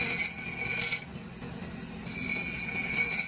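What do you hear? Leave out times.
Bench grinder running with a steady hum while cast metal fries-cutter parts are pressed against its wheel, giving repeated bursts of high, squealing grinding as each edge is ground smooth.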